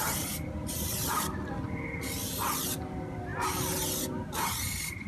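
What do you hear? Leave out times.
Aerosol can of Plasti Dip spraying in several short bursts with brief pauses between them, laying a first coat onto a paper-masked car tail light.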